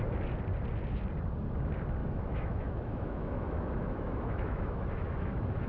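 Ocean surf breaking and washing up the beach, with a heavy, steady wind rumble on the microphone.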